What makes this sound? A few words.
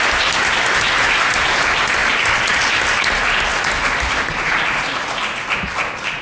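applause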